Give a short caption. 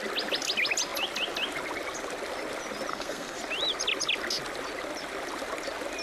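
Small birds singing over a steady running stream: short trills and quick runs of chirps scattered throughout.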